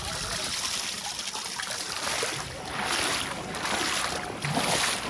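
Water pouring and splashing into shallow river water, with wind noise on the microphone. Louder splashes come from about three seconds in.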